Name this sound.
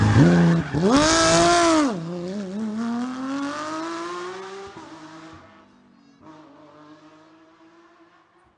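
race car engine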